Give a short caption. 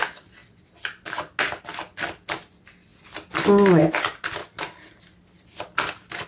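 A deck of oracle cards being shuffled by hand: a quick, uneven run of crisp card flicks and slaps.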